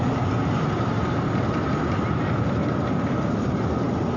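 Ragi (finger millet) harvesting machine running steadily, its engine a constant low rumble with a steady high whine over it.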